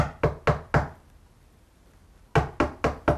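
Knocking on a door: two sets of four quick knocks, with a pause of about a second and a half between them.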